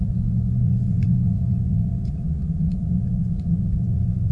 Montluel, old cemetery
microphones in a watering can.
PCM-M10, SP-TFB-2, random position.